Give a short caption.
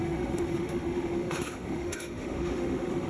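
Wok cooking: a steady noise from the gas wok burner and the rapidly boiling stock, with a metal ladle clinking and scraping against the steel wok every so often.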